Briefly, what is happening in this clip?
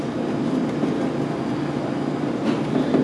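Commercial kitchen background: a steady hum of running equipment, with scattered clicks, knocks and light clatter throughout.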